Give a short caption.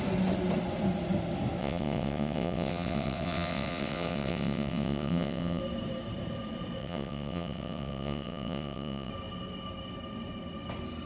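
Sotetsu 8000 series electric train running in and braking. The rumble builds, and the wheels click over the rail joints.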